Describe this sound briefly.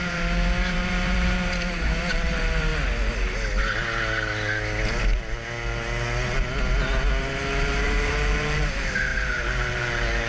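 Onboard sound of a two-stroke racing kart engine at speed. The revs drop into corners and climb out of them several times, staying high and steady along a straight in the later part.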